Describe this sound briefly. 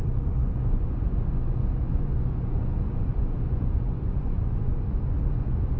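A car in motion, heard from inside the cabin: a steady, unbroken low drone of engine and tyre noise.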